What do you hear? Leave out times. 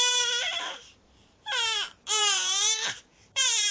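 Baby crying in a string of short, wavering, complaining wails, about six of them with short pauses between.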